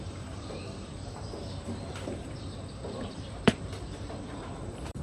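Outdoor ambience: a steady, thin high-pitched tone with faint scattered chirps, and one sharp click about three and a half seconds in.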